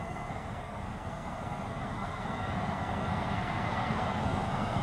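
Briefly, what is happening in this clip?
A passing vehicle.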